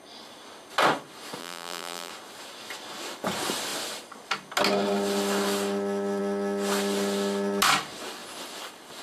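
A knock about a second in, then the drill press's electric motor runs with a steady hum for about three seconds and cuts off with a sharp click. The small bit is jammed in the vise and the loosely tensioned drive belt slips, so the chuck does not turn.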